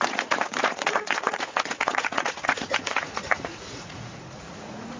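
A small crowd applauding, with dense hand claps that thin out and die away about three and a half seconds in, leaving a quieter murmur.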